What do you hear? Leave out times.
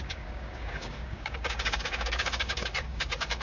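Hand work on a small Lifan engine: scattered light clicks and knocks of metal parts and tools.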